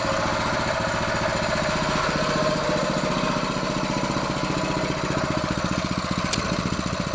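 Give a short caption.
Harbor Freight Predator 212cc single-cylinder four-stroke engine (a Honda GX200 clone) on a mini bike, running steadily at a constant speed; the engine is new and on break-in oil.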